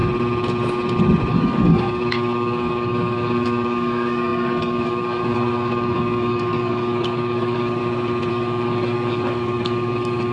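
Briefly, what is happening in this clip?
A steady electrical hum with several fixed tones runs throughout.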